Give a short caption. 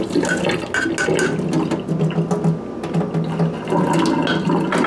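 Boiled rice and its cooking water poured out of a pot through a metal mesh strainer into a stainless steel sink.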